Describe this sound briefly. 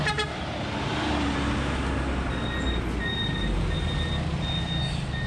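Road traffic: vehicle engines rumbling steadily, rising and easing.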